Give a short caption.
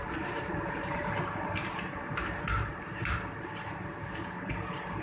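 Hands rubbing and mashing crumbly chenna against a steel plate, a faint, steady scraping and squishing.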